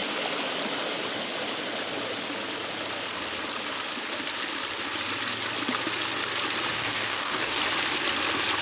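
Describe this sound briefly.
Water of a backyard pondless waterfall and stream splashing and trickling over rocks in a steady, unbroken rush.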